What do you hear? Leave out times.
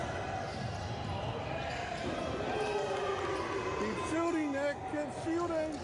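Basketball being dribbled and bounced on a hardwood gym court during a game, mixed with players' and onlookers' voices, in an echoing hall.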